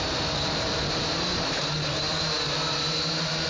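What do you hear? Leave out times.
Global Drone X183 quadcopter's motors and propellers, heard close through its own onboard camera: a loud, steady high whine over a low hum, drifting slightly in pitch as the drone manoeuvres.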